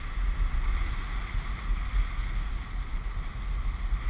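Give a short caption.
Wind buffeting the microphone of a fast-moving camera, over a steady hiss of sliding across packed snow.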